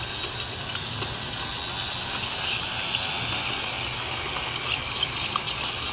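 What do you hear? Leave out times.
Replica Walt Disney World Monorail toy running along its elevated beam track.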